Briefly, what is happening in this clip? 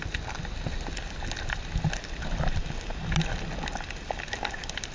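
Underwater sound picked up by a GoPro in its waterproof housing: a steady faint crackle of small pops and clicks.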